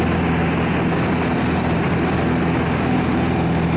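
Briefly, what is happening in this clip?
Light aircraft's engine and propeller droning steadily, heard from inside the cabin.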